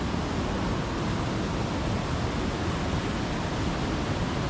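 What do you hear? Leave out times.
Waterfall rushing steadily down granite rock in a dense, loud roar of water.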